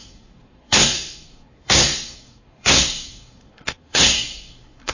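Suppressed rifle firing subsonic 300 Blackout 200-grain rounds through an AB Suppressor Raptor 7.62 four-stack on a 3-inch reflex mount. Four shots land about a second apart, each a sharp crack with a short fading tail, and the tail of a fifth shot rings out at the start. The shots measure roughly 122 to 124 dB peak at mid-gun, and a few light clicks fall between and after them.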